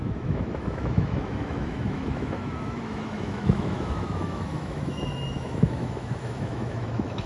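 Fire engine driving past, its diesel engine giving a heavy, steady low noise, with a few short knocks.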